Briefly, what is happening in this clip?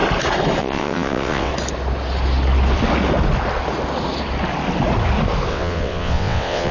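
Small waves washing in the shallow surf of a beach.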